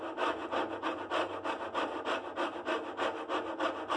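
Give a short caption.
A loud, steady rasping noise made of fast, evenly repeated scraping strokes that keeps going without a break.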